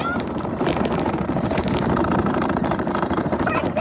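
Radio-controlled monster truck running over asphalt: a loud, steady mix of motor and tyre noise with occasional sharp knocks as it bounces and tumbles.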